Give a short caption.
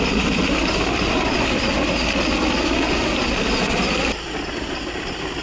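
Hovering helicopter's rotor and engine noise, jumping abruptly in loudness several times as the shots change.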